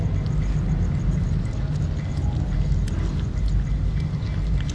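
Kittens chewing and smacking wet fish food close to the microphone, faint quick ticks over a steady low rumble that is the loudest sound.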